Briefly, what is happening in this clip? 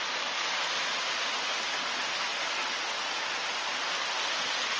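Steady, even rushing noise like falling water, unchanging in level.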